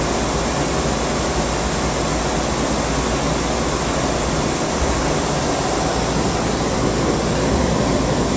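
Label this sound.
monorail car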